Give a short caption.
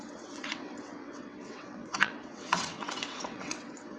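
A steel spoon stirring sesame seeds into dry garlic chutney in a steel mixer jar: a few sharp clinks and scrapes of spoon on metal at irregular moments, over a faint steady hum.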